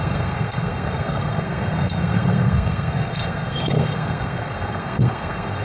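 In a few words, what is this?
traffic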